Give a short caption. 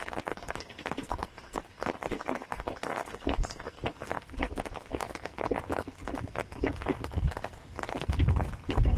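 Footsteps of someone walking down a rain-soaked dirt and grass path, an irregular run of soft steps and scuffs.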